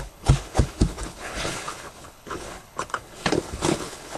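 A few soft thumps in the first second, then rustling and rubbing, as a folding mattress is handled and drawn back over the dry mat on the bed base.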